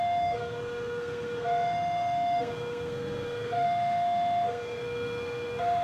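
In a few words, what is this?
crossing alarm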